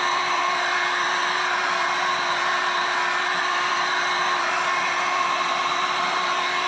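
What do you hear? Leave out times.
Electric heat gun running, a steady rush of blown air with a motor whine.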